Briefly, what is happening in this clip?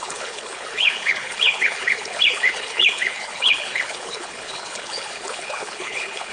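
Steady rush of a shallow river flowing past, with a bird calling over it in four bouts of short, high chirps.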